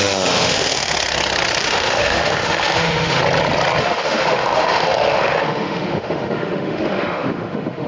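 Grumman FM-2 Wildcat's nine-cylinder Wright Cyclone radial engine and propeller on a low fly-by. The engine note drops in pitch as the fighter passes close, stays loud for several seconds, then grows quieter near the end as it climbs away.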